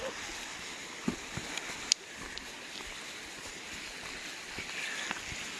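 Small mountain river rushing steadily over stones, with a few sharp clicks and knocks about a second or two in.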